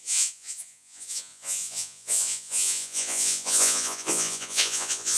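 Flip-flop footsteps slapping along a stone floor, with hens clucking. A mesh door rattles open near the end.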